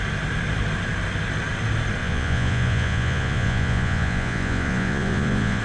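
BMW F10 M5's twin-turbo V8 heard from inside the cabin while lapping a track, with tyre and wind noise. The engine note builds from about a second in, rises higher near the end, then eases off just before the end.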